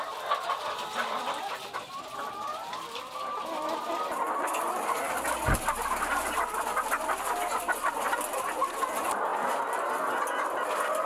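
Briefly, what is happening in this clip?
Many caged chickens clucking.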